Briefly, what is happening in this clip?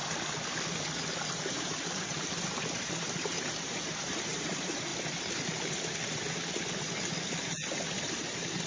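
Steady rushing hiss with no calls or other distinct events.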